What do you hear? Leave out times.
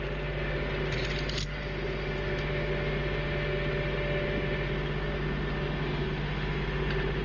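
A John Deere 2032R compact tractor's three-cylinder diesel engine runs steadily at constant speed, with a higher tone over it that comes and goes.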